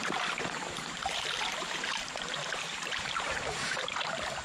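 Water of a shallow stream running, with many small quick splashes close by.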